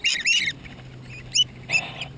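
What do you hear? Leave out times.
A flock of rainbow lorikeets feeding at close range.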